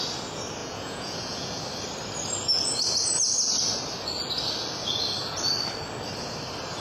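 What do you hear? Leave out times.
Birds chirping and calling in short bursts, over the crisp crunch of a knife cutting cabbage and water spinach on a wooden board.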